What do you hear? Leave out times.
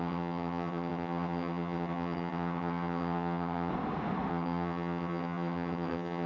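Siemens P2000 light-rail car running at speed, heard from inside the cabin.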